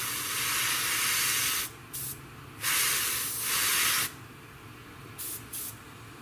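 Airbrush spraying a metallic lacquer coat in bursts of hiss: two long bursts of about a second and a half each, with a brief puff between them.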